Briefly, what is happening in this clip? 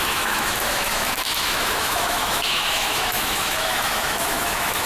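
Water dripping in a cave: a steady patter of many drops, with single louder drips plinking now and then.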